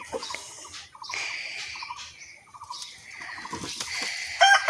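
Chickens clucking faintly in short repeated bursts. About four and a half seconds in, a rooster breaks into a loud crow.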